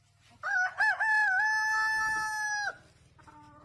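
A rooster crows once: one long call of about two seconds that wavers at the start, then holds steady and cuts off.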